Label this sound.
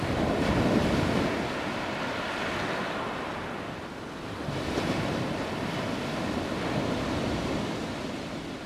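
surf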